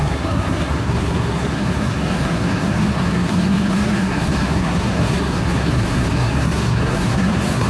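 A crane truck's diesel engine idling steadily, a constant low hum with no revving.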